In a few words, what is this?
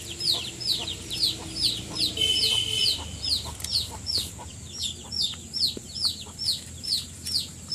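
parakeet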